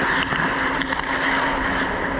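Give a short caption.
Ice hockey play: skates scraping the ice and a few sharp stick or puck clicks over a steady hum.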